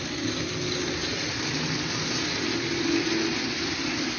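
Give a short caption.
Märklin H0 model train, a V 200 diesel locomotive pulling passenger coaches, running on the layout.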